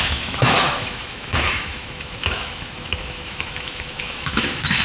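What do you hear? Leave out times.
Handballs being bounced, thrown and caught on a hardwood sports-hall court: a string of irregular thuds, with short high squeaks of sneakers on the wooden floor.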